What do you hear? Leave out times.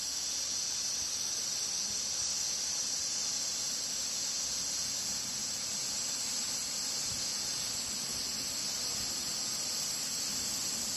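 A 300 W hybrid laser cutter hisses steadily and high, with its air blowing at the cutting head.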